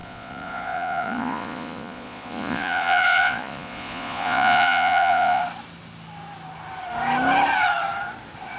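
BMW E36 with a swapped-in V8 drifting: its tyres squeal in about five long bursts, each a second or so, over the V8 revving up and down.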